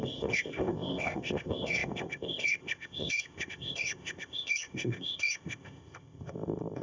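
Grey francolin calling: a rapid, regular series of about ten loud two-part notes, each a high note that drops sharply, repeating about one and a half times a second and stopping about five and a half seconds in.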